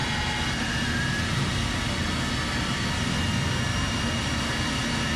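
Steady engine drone with a thin, high, continuous whine on top, holding level without any revving.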